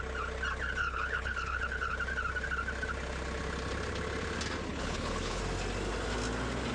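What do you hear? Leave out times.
A large engine running at low speed.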